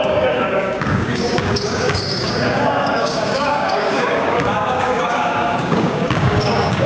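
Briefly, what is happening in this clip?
A basketball bouncing on a hardwood gym floor in live play, with sharp impacts now and then, over players' indistinct voices in a large gym.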